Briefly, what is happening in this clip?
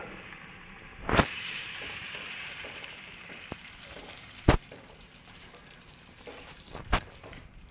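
Boiled chickpeas sizzling in hot masala in a metal kadai.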